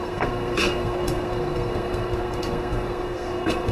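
A few light, sharp clicks and taps of kitchen handling, the clearest about a second in, over a steady low hum.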